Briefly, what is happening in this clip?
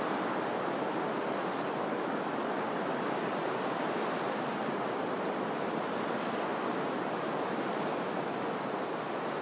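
Distant ocean surf breaking on rocks below a cliff.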